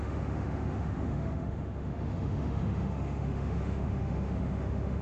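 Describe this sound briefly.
Motorcycle running at a steady speed, its engine hum under a steady rush of wind and road noise.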